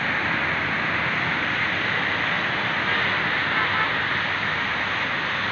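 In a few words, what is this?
road traffic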